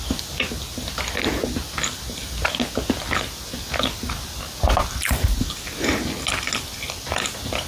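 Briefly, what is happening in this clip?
Close-miked eating of a soft matcha cookie stuffed with marshmallow.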